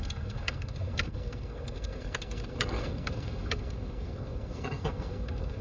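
Sedan driving, heard from inside the cabin: a steady low rumble with scattered clicks and knocks.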